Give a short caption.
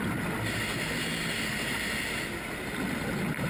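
Scuba diver breathing through a regulator, heard from a camera in an underwater housing: a hissing inhale alternates with a bubbling, burbling exhale, about six breaths in slow, even rhythm.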